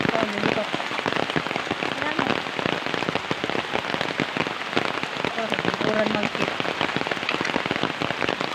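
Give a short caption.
Steady rain falling on a river surface and gravel bank: a dense, even hiss of many small drop hits.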